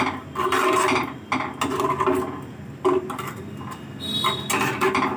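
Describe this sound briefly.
A metal spoon stirring thick chutney in a steel saucepan, scraping and knocking against the pan's sides and bottom in irregular strokes.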